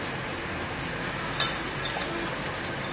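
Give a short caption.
Wire whisk beating a butter-and-flour roux in a stainless steel saucepan: soft scraping and stirring with scattered light clinks of the whisk against the pan.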